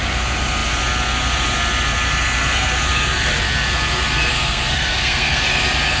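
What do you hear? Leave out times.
A parked fire truck's diesel engine running steadily, a low, even drone.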